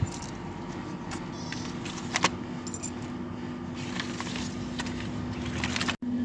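Scattered light rustling, crinkling and small clicks from an aluminium foil food tray being handled on gravel among dry palm fronds, over a steady low hum. The sound drops out for an instant near the end.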